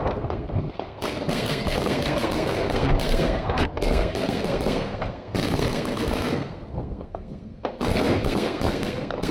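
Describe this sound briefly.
Funke Raptor Princess 100-shot 25 mm compound firework cake firing in rapid volleys: tubes launching shot after shot and shells bursting overhead in a dense, continuous barrage.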